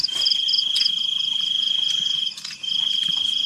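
Crickets trilling: a high, steady trill that stops briefly about every two and a half seconds and starts again, over a second, faster pulsing call just above it.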